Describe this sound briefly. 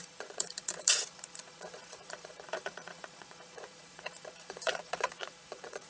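Light clicks, taps and scraping of the plastic housing halves of a Bosch jigsaw being handled and fitted together by hand, scattered irregularly, with a few sharper clicks.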